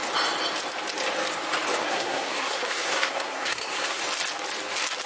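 Steady, dense mechanical clatter and rattling in a brake-cylinder workshop.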